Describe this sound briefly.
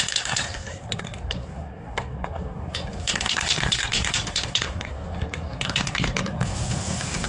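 Aerosol spray-paint can.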